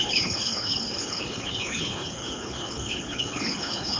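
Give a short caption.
House crow cawing in short calls.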